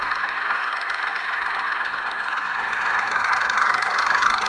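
N gauge model diesel locomotive running along the track: a steady whir of its small motor and the rattle of its wheels on the rails, growing slightly louder toward the end.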